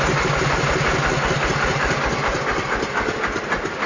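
Single-cylinder diesel engine of a công nông farm truck idling with a rapid, even chugging, about eight beats a second, just after being hand-cranked to life. It gets somewhat quieter near the end.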